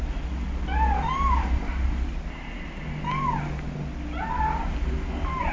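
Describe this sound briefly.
Newborn kittens mewing faintly: about five short, high-pitched mews, some in quick pairs, each rising and falling.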